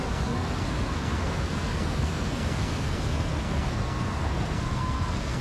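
Steady, loud rushing noise with an unsteady low rumble, like wind or motion noise on the microphone, and a few faint short wavering tones.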